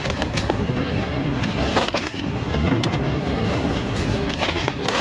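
Wind buffeting the camera microphone, a steady rumbling rush. A few brief knocks and rustles come from groceries being handled at the car's open cargo area.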